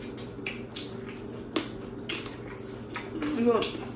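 A metal spoon clicking and tapping against a dish a dozen or so times, over a faint steady hum, with a short bit of voice a little before the end.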